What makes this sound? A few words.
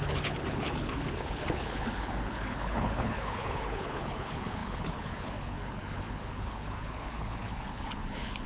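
traffic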